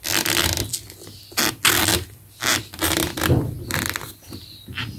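Handling noise of a smartphone being moved and repositioned by hand: irregular short scrapes and rubs of fingers and sleeve against the phone near its microphone.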